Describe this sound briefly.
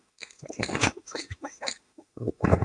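Close-up chewing and wet mouth sounds of someone eating a soft steamed chicken bun (taipo), coming in short, irregular bursts with brief pauses.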